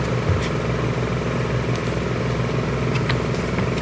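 Steady low mechanical hum, with a few faint clicks and a soft thump near the end.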